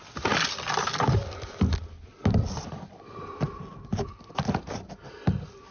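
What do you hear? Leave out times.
Irregular clatter of tools and gear being handled.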